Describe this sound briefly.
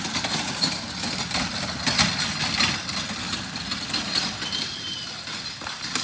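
Small motorcycle engine running as it tows a wheeled dummy calf for roping practice.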